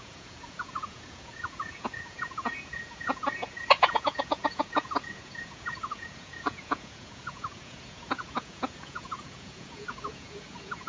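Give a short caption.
Junglefowl clucking.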